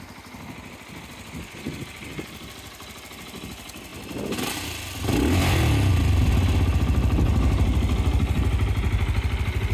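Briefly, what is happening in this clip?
Some knocks and handling noise.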